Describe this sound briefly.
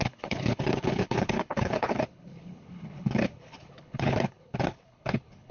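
Rubber mallet tapping small wooden wedges under a clamp caul that presses a newly glued bridge onto a nylon-string guitar's top. A quick run of taps comes first.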